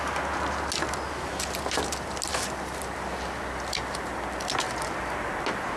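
Hand pruning shears (secateurs) snipping dry twigs: about seven short, sharp clicks at uneven intervals, over a steady low outdoor background.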